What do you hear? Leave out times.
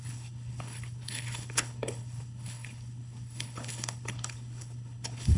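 Plastic photocard binder sleeves being handled: faint crinkling and small clicks over a steady low hum.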